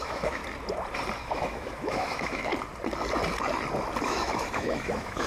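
Water splashing and lapping in an irregular patter of small splashes as a dog swims, paddling through the water.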